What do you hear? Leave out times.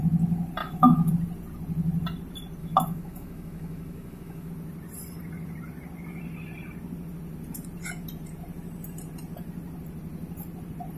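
Metal clinks and knocks as cylindrical metal electrode canisters are handled and set in a metal lid.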